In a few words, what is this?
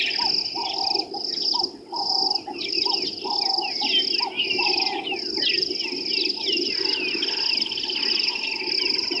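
birds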